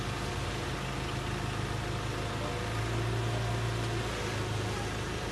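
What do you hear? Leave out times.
Engine of a fork-equipped lifting machine running at idle while it holds a load, a steady low hum that swells and eases several times.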